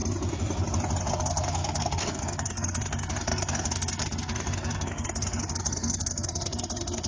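Ford 460 big-block V8, bored .060 over with an RV cam and Hedman headers, idling steadily at the exhaust after a cold start. The idle is still too high for the rough-idle cam's lope to come through.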